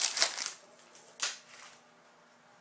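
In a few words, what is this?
card pack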